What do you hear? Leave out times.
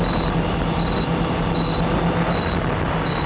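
Octocopter's electric motors and propellers whirring steadily in flight, the pitch of the drone hum drifting up and down as the motor speeds change while it manoeuvres.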